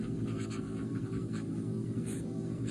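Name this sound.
fountain pen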